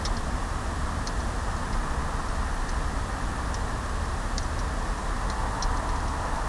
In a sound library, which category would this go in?
Soundscapes > Nature